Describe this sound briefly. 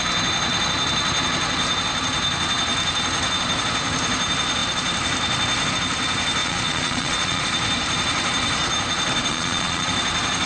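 Small metal lathe running steadily as its chuck spins a brass bushing under the cutting tool, a constant mechanical whir with a steady high whine.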